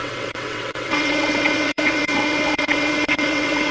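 A faint steady electrical hum with a high whine in it, starting suddenly about a second in over low hiss, with a brief dropout near two seconds.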